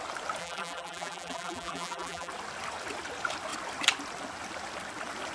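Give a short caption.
Shallow stream trickling steadily over rocks, with a few sharp clicks from a knife working at freshwater mussel shells.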